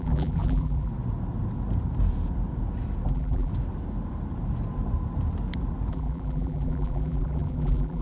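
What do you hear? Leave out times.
Car interior road noise.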